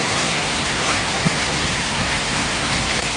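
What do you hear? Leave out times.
Rain falling steadily: an even hiss with a scattering of slightly louder single drops.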